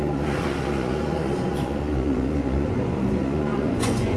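Diesel railcar's engine running with a steady rumble and humming tones as the train begins to pull away slowly, with a sharp clack near the end.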